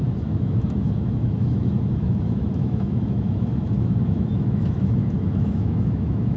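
Steady cabin rumble of an Airbus A330 airliner in flight, an even low roar of engine and airflow noise, with one brief sharp sound near the end.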